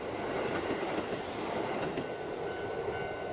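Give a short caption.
Keisei 3500-series commuter electric train running past close by, its wheels rumbling over the rails, with a level-crossing alarm ringing in steady, even pulses.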